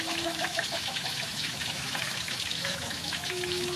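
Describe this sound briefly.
Battered vegetables deep-frying in hot oil: a steady, dense crackle and sizzle.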